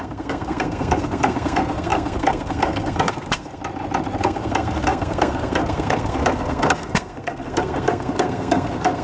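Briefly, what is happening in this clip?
Antique hit-and-miss stationary engine running.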